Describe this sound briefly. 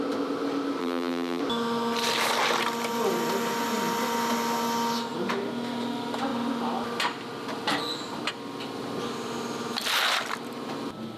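Steady hum of factory molding machinery.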